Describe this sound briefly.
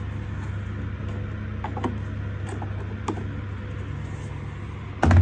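Light clicks and ticks of a screwdriver working on the plastic housing and circuit-board mount of a vacuum cleaner, a few scattered strokes over a low steady hum.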